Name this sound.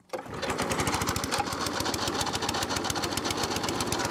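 lawn mower engine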